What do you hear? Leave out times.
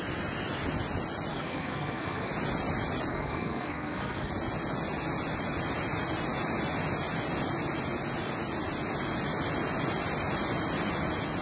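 Muddy floodwater pouring over the crest of a concrete irrigation weir and rushing down its spillway, a loud, steady rush of water.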